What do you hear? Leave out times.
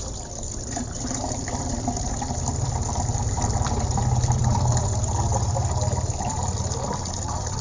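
Water running steadily from a tap, filling a container.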